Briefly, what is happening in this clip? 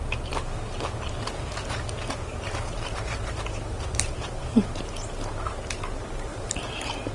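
Close-up eating sounds: a person chewing.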